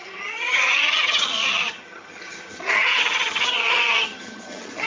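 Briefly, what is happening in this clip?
Persian cat in heat calling: a series of about six drawn-out yowls, each rising and falling in pitch, with short pauses between them.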